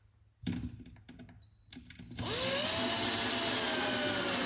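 Cordless drill driving a screw into the corner of a wooden hive box. A knock about half a second in, then the drill's motor starts about two and a half seconds in, its whine rising as it spins up and then dropping slightly as the screw goes in.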